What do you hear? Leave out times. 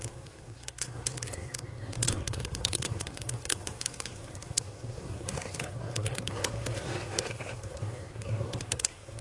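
Wood fire burning in a fireplace: logs crackling with frequent irregular sharp pops over a steady low rumble of the flames.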